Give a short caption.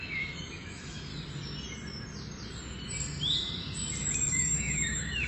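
Several songbirds chirping and calling.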